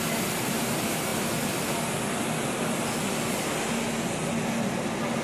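Passenger train heard from an open coach doorway as it departs: a steady rushing noise with a low, even hum underneath.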